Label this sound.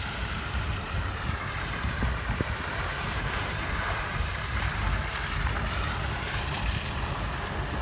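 car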